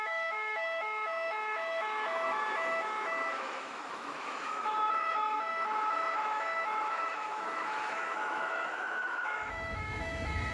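Automatic track warning system (Rottenwarnanlage) horns sounding a rapidly repeating pattern of alternating high and low notes, the signal that warns track workers of an approaching train. An S-Bahn class 423 electric train runs past in the middle, its rushing noise swelling over the tones. A low rumble comes in near the end.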